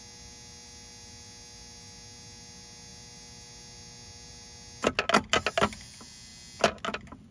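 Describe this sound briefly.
Electric motor of a Volvo Penta SX-A power trim/tilt pump running steadily with an even hum after its repair.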